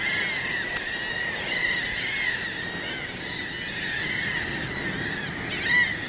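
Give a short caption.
A seabird colony: many birds calling at once in a continuous, overlapping chorus of short, shrill, rising-and-falling calls.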